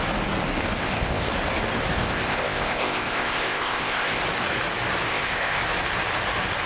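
Lionel O gauge model trains running on the layout's track: a steady, even rushing noise with no breaks.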